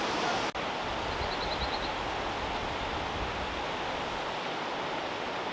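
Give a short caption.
Steady rush of the James River's white water pouring over a low dam and through rocky rapids.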